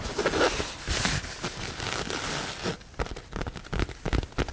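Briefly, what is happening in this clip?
Fingernails scratching, rubbing and tapping on a fabric laptop carrying bag held close to the microphone.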